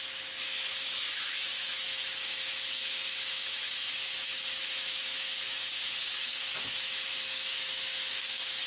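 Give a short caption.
Steady sizzling hiss.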